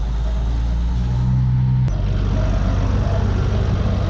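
Deutz-Fahr tractor's diesel engine running, heard from inside the cab. The engine note rises about a second in, then drops abruptly to a steady run about halfway through.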